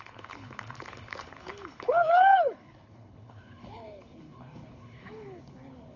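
Small outdoor audience cheering a performer on: a patter of hand claps, then one loud whoop that rises and falls about two seconds in, followed by a few shorter calls and shouts.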